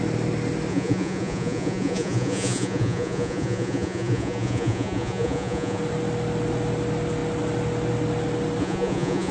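Steady machine hum with one constant mid-pitched tone over a low drone, with a brief soft hiss about two and a half seconds in.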